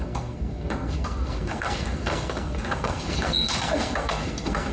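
Table tennis rally: the celluloid-type ball clicking sharply off the paddles and the table in a quick back-and-forth, roughly two to three ticks a second, with a short high squeak about three and a half seconds in.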